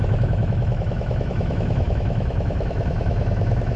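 Fishing boat's engine running steadily with an even, rapid pulse and a faint high whine.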